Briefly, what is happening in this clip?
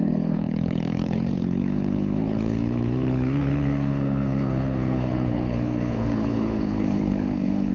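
Snow bike engine (a dirt bike fitted with a snow-track conversion) running hard under load, its pitch rising and falling over and over as the throttle is worked.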